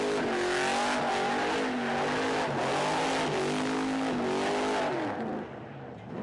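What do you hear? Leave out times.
Chevy pickup's ZZ572 big-block V8 revving and accelerating hard, in several short clips cut together, its pitch rising and falling.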